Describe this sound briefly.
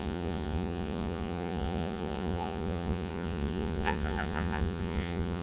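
A steady machine hum over a constant low rumble.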